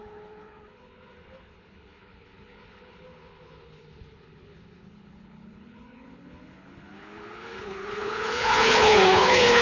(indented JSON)
{
  "title": "Scarborough, UK - motorcycle road racing 2012 ...",
  "date": "2012-04-15 09:12:00",
  "description": "600cc practice ... Ian Watson Spring Cup ... Olivers Mount ... Scarborough ... binaural dummy head ... comes out the wrong way round and a bit loud ... grey breezy day ...",
  "latitude": "54.27",
  "longitude": "-0.41",
  "altitude": "147",
  "timezone": "Europe/London"
}